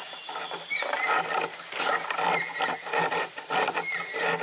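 Insects droning steadily and high in the riverside forest, with irregular short knocks and rustles over it.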